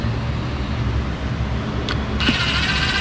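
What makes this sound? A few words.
ratchet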